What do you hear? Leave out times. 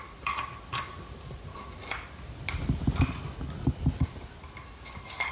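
Light metallic clinks with a short ring as an SU carburettor's alloy suction chamber and body are handled.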